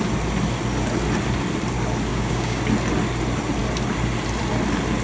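Steady low hum of background room noise, with faint soft handling sounds as a raw meat roast is rolled up by hand.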